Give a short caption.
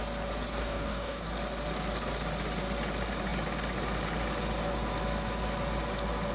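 Snow-clearing motor grader working the road, its diesel engine running with a steady low rumble and a continuous high-pitched squeal over it.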